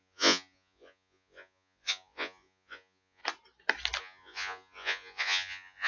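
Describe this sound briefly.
A person eating from plastic takeaway containers: chewing and wet mouth sounds picked up close by a condenser microphone.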